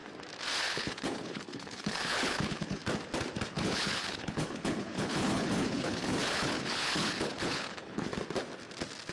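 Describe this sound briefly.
Loud finale barrage of 1.3G display fireworks: aerial shells bursting in rapid, overlapping bangs.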